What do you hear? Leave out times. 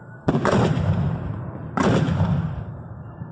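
Professional fireworks display heard from the firing position.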